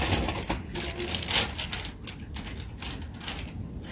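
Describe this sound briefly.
Stray cats crunching dry cat food.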